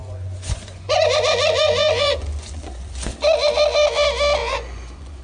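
White domestic dove cooing twice, each call a rolling, wavering coo of a little over a second.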